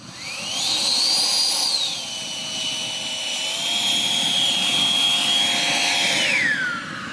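All-metal 120 mm electric ducted fan (880 kV motor) in a model F-18 jet spooling up with a high rising whine, holding, dipping slightly and rising again as the throttle is worked. Near the end it spools down quickly to a lower steady whine at low throttle.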